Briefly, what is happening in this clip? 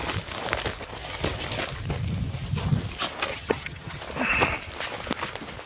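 Footsteps on dry, stony desert ground, irregular steps, with low rumble from the handheld microphone.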